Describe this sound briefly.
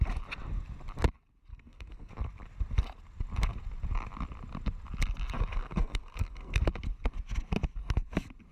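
Handling noise from a camera jostled and rubbed inside a go-kart.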